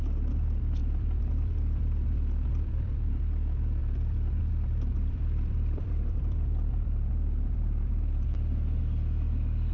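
Small fishing boat's engine running steadily with a low hum, with a few faint ticks over it.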